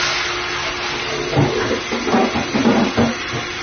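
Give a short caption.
Water running from a kitchen tap with a steady hiss, over a steady hum, with two short clusters of light knocks and clatters.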